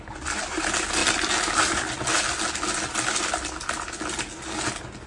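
Plastic wrapper crinkling and rustling as hands rummage for food inside a handbag: a dense, irregular run of crackles that stops about five seconds in.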